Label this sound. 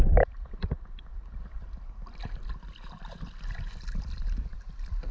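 kayak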